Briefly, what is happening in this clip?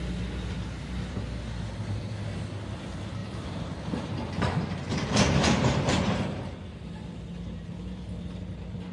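Diesel garbage trucks driving past: a steady engine hum.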